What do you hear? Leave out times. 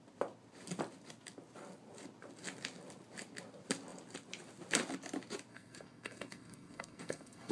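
Clear packing tape on a cardboard box being slit and torn off by hand.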